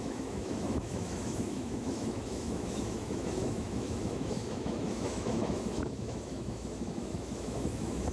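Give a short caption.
Mumbai suburban local train running at speed, heard from aboard: steel wheels rumbling and clattering over the rail joints.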